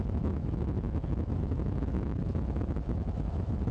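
Strong wind buffeting the microphone, a steady, loud rumbling noise heaviest at the low end.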